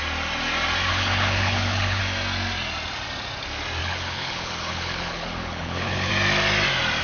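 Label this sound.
scooter engine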